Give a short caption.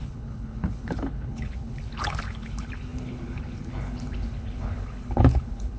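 Water poured onto freshly sown potting soil, trickling and splashing as it floods the pot.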